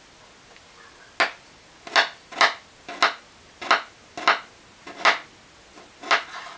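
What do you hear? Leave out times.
Kitchen knife slicing a peeled garlic clove on a cutting board.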